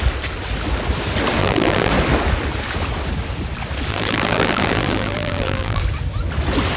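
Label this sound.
waves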